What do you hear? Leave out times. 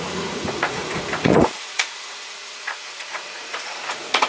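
Scattered light clicks and taps of small hard objects being handled, some in quick little clusters.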